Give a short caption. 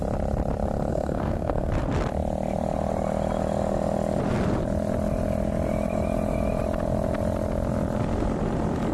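Motorcycle engine running steadily at road speed, over a low rush of wind and road noise.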